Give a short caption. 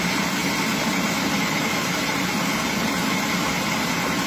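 Food processor running at full speed, blending soaked cashews and liquids into a creamy cheesecake filling.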